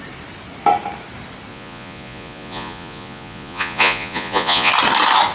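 Hands handling blind-box packaging and a small plastic toy figure: a single sharp tap about half a second in, then a quick run of clicks and crinkling about three and a half seconds in, loudest near the end.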